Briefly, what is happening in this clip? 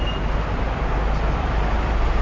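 Traffic on a busy road: a steady rumble of passing vehicles, trucks among them.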